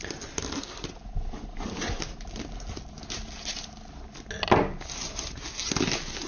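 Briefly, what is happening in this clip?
Plastic shrink-wrap film crinkling and tearing as it is slit with a knife and pulled off a cardboard box.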